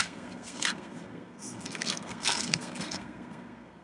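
Small handling noises on a work towel: a sharp click at the start, a faint tick, then two short soft rustles about two and three seconds in.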